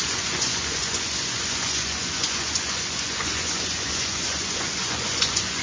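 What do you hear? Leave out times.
Steady rain falling on wet paving: a constant hiss with frequent sharp drop impacts scattered through it.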